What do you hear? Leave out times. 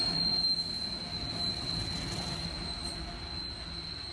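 Passenger carriages rolling past on steel rails as the tail of the train goes by, with a steady high-pitched wheel squeal and a few clicks of wheels over rail joints.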